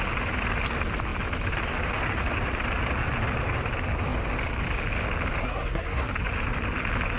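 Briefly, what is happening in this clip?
Mountain bike rolling fast downhill on a dirt and gravel trail: steady tyre rumble and gravel noise, with wind buffeting the microphone.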